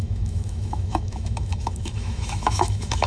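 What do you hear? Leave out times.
A silicone spatula scraping and tapping against a plastic mixing cup as resin is poured out of it.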